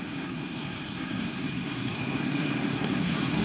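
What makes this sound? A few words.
engine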